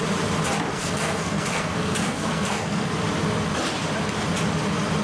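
Steady mechanical hum of kitchen ventilation machinery running, with a few short clicks and clatter from utensils.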